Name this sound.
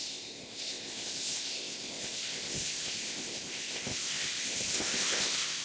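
flare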